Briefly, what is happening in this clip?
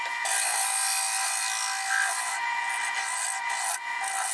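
Hollowing tool cutting the inside of a sycamore box spinning on a wood lathe.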